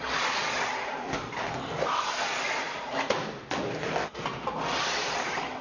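Steel scribe drawn along the edge of a sheet-metal blank, scratching a marking line one inch in: a long rasping scrape with a few light clicks, broken briefly near the end.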